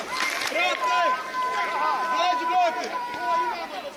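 Voices of children and adults calling out across a football pitch, with one long held call from about a second in until near the end and a few sharp knocks in the first second.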